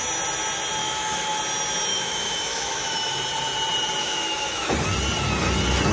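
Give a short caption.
Cordless drill running at full speed with a steady whine.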